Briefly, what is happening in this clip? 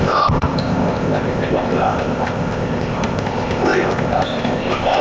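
Players shouting during play, with sharp thuds of a football being kicked and bouncing on a hard court surface.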